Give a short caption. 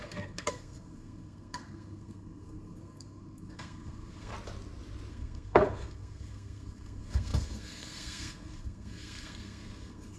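Kitchen prep handling sounds: dishes, bowls and utensils knocked and set down on a countertop in a few sharp clacks.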